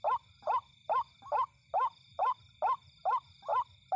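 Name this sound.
waterhen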